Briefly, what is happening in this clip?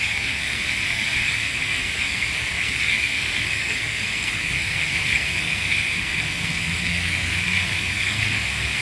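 TIG welding arc on carbon steel pipe during the hot pass at 130 amps.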